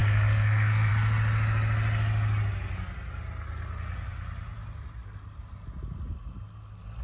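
Snowplow pickup truck's engine working hard as it pushes snow, loud and steady for about three seconds, then easing to a lower, quieter running.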